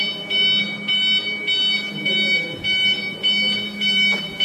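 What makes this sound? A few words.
reversing alarm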